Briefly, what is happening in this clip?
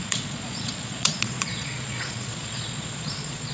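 Steady high-pitched drone of insects in the plantation.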